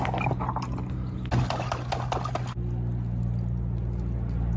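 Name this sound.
water filling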